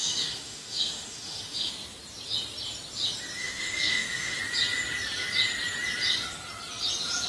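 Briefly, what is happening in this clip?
Morning birdsong from many small birds chirping rapidly and continuously.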